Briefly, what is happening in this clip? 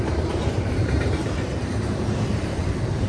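Double-stack intermodal freight train's loaded well cars rolling past, a steady loud noise of steel wheels running on the rails.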